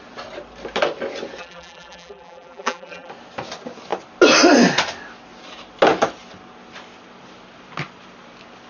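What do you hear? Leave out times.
Scattered clicks, taps and rustles of hands handling a CD, its cardboard box and the front of a desktop PC.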